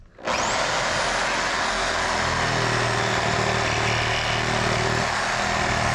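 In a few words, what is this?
power saw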